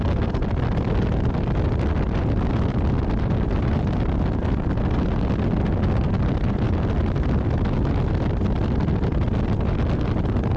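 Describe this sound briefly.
Nitro Z19 bass boat running across the lake: a steady, loud rush of wind buffeting the microphone over the outboard motor and the hull on the water.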